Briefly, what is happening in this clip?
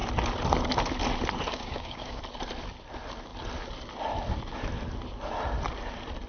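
Mountain bike rolling down a rough, stony dirt trail: a low wind-and-tyre rumble on the camera microphone with scattered rattling clicks and knocks from the bike jolting over the bumps, getting steadily quieter.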